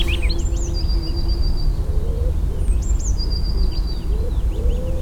Walking Holme Digley
Birds and Bees. I don know what the main bird is but there is a Curlew once a couple of bees and a sheep.
Kirklees, UK